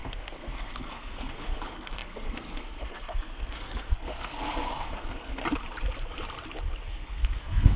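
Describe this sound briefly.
Kayak paddles dipping and splashing in lake water, with a gusty low rumble of wind on the microphone.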